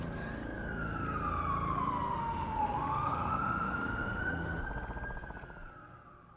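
Siren wailing in a slow sweep: its pitch glides down for about three seconds, jumps up and rises again, then sinks and fades away near the end, over a low rumble.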